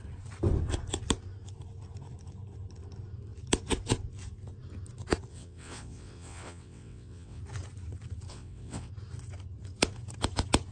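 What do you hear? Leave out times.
Hands handling hard plastic toy-surprise lollipop balls, with scattered sharp clicks and taps.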